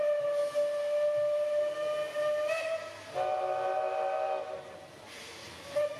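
Steam locomotive whistles: a long steady single-pitch blast for nearly three seconds, then a deeper whistle sounding a chord of several notes for over a second, and a short blast near the end, over a background of hissing steam.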